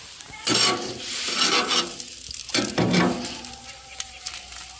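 A metal utensil clattering and scraping in a pan of chorizo, eggs and potatoes on a camp stove: two sharp knocks about two seconds apart, the first the loudest, each followed by scraping and stirring.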